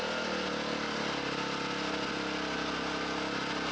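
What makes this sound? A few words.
generator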